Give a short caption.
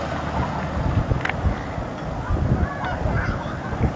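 Wind rumbling on the camcorder microphone, with faint short calls that rise and fall in pitch now and then over it.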